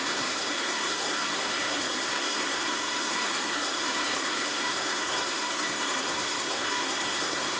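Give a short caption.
Graco airless paint sprayer running steadily, its pump motor giving a constant whine while the spray gun sprays a fine stream of fluid into a bucket with a steady hiss.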